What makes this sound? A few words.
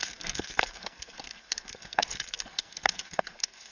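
footsteps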